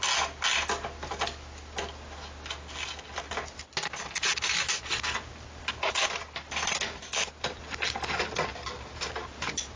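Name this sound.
guitar tuners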